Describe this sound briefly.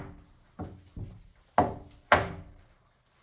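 Hammer driving nails into wooden framing overhead.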